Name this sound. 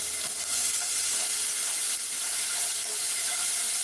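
frying bacon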